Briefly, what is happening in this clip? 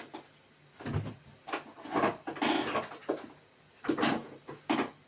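Someone rummaging through loose items while looking for a piece of wire: a string of irregular knocks, clatters and rustles.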